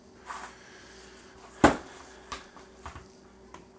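Handling knocks and small clicks from a plastic power-tool battery pack and a screwdriver being moved about on a cutting mat, with one sharp knock a little under two seconds in, over a faint steady hum.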